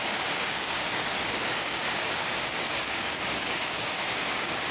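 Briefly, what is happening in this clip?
Heavy rain pouring steadily on corrugated tin roofs and foliage: a dense, even hiss that does not let up.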